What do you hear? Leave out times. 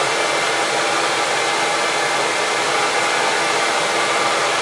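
CamVac CGV336-4 dust extractor running with both motors, a steady loud rush of motor and air.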